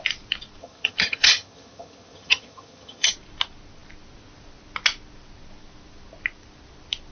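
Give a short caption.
Irregular metallic clicks and clacks from the open works of an antique door lock being worked by hand: the key turning and the latch bolt and levers sliding and snapping back under spring tension.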